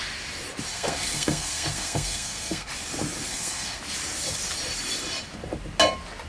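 Kitchen utensil sounds: a soft hiss with light scraping and small taps, then a single sharp clink with a short ring about six seconds in.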